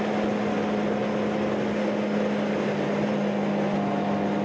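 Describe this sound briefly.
Motorcycle engine running at road speed under heavy wind and road noise. The engine note drifts and steps to a new pitch a few times with gear and throttle changes.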